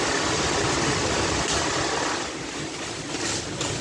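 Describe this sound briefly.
Steady hiss of hurricane wind and rain in the leaves of a mango tree.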